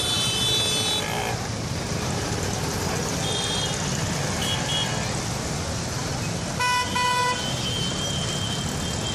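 Water from a tiered street fountain splashing steadily into its basin, under busy road traffic. Vehicle horns honk over it: one horn from about half a second to one and a half seconds in, and a louder double honk about seven seconds in.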